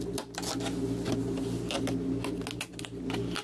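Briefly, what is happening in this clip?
Plastic packaging of memory modules being opened and handled: a long run of irregular plastic clicks and crackles over a steady low hum.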